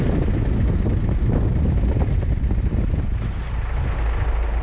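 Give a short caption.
Wind buffeting the microphone of an action camera mounted outside on a minibus carried by a car transporter, over the steady low rumble of the transporter truck. The noise is even throughout.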